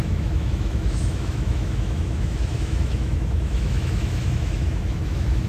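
Sea waves washing in softly a few times over a steady low rumble.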